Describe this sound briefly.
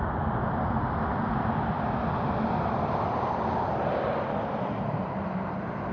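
Airliner passing close by.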